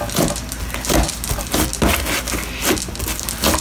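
Fluffy slime being kneaded and squeezed by hand, giving quiet, irregular sticky pops and squelches, about one or two a second.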